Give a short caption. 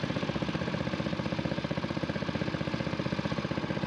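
Sanchin SCN-20 belt-driven high-pressure plunger pump running steadily with a rapid pulsing knock, as its pressure regulator is set and its water jet sprays.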